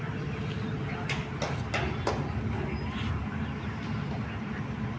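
SANY Jainex 80-tonne truck crane's diesel engine running steadily at idle, with a handful of sharp knocks about one to three seconds in.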